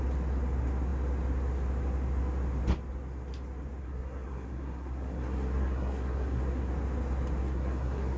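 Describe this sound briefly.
Steady cabin noise inside an Airbus A320 in flight.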